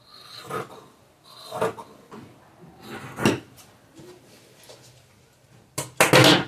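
Large tailor's shears cutting through thin cotton fabric in three short strokes, then the metal shears put down on a wooden table with a loud clack near the end.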